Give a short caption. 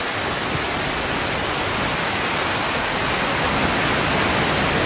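Ocean surf: waves breaking and washing in close by, a steady rushing noise that swells and eases gently.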